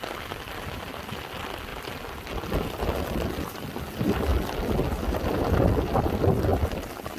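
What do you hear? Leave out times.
Heavy rain falling steadily.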